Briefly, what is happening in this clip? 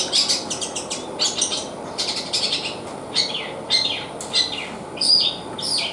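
Long-tailed shrike (cendet) singing: a string of short, sharp chirping notes.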